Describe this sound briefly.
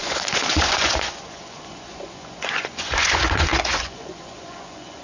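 Bubble wrap and plastic packaging crinkling and rustling as boxed cosmetics are unwrapped by hand, in three short bouts.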